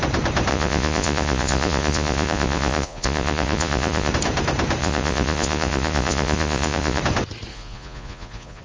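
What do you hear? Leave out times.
Automatic gunfire.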